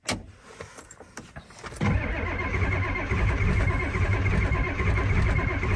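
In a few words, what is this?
diesel engine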